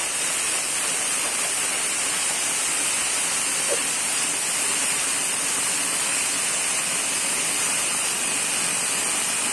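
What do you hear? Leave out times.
A steady rushing noise.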